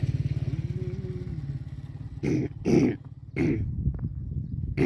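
A small motorcycle engine runs with a fast, even beat and grows quieter over the first two seconds, with a brief rise and fall in pitch about a second in. Over it come four short, loud, sharp calls, the loudest about three seconds in.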